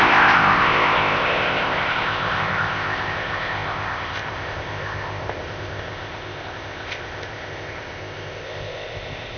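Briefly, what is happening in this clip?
A motor vehicle driving past on the road.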